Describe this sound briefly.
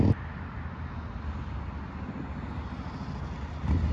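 Cruiser motorcycle engine accelerating past in traffic.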